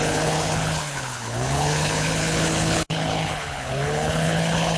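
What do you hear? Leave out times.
Petrol hedge trimmer (pruning machine) running at high revs.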